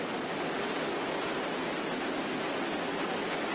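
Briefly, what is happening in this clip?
Steady, loud rushing noise with a low hum from a 1 train of R62A subway cars in an underground station.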